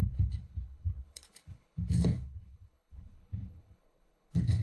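Small metal fishing-reel parts being handled and set down on a paper-towel-covered work table: a run of dull low thuds with a few sharper clicks, the loudest about two seconds in and again near the end.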